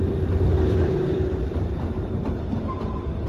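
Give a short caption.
Kalka–Shimla narrow-gauge toy train running on the rails, a steady rumble of wheels and carriages.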